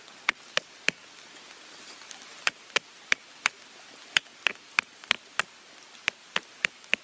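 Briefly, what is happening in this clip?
Raindrops beginning to hit a pitched tarp.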